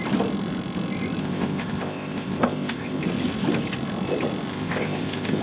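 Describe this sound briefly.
Water lapping and slapping against the hull of a small boat, with wind on the microphone and scattered short knocks and clicks.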